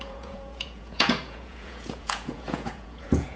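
Light clicks and taps of hard plastic and small metal tools being handled on a tabletop, the sharpest about a second in, with a duller knock a little after three seconds.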